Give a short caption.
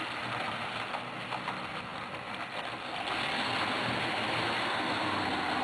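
HO scale model train running on the layout's track.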